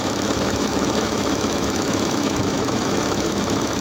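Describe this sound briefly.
Sewing machine running steadily as it stitches a hand-guided, free-motion embroidery border on hooped fabric.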